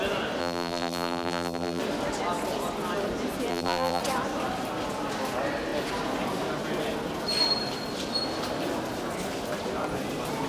Mitte, Berlin, Germany - u bahn